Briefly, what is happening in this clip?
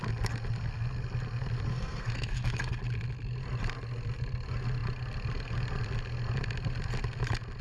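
Riding a bike along a rough woodland dirt trail, heard from a handlebar-mounted camera: a steady low drone with frequent rattles and knocks as the bike goes over the bumps.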